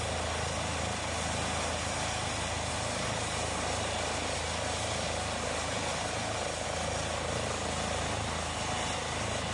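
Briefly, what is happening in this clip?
ADAC Airbus H135 rescue helicopter running with its twin turbines and main rotor turning.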